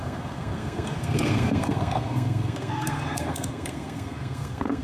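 Steady low engine rumble of background traffic, swelling about one and a half seconds in, with a couple of short knocks, the last near the end.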